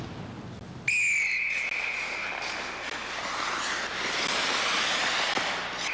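Referee's whistle blown in one long, steady blast about a second in, stopping play after a player is hit into the boards, over arena crowd noise that swells toward the end.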